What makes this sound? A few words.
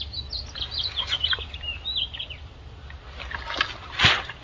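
bird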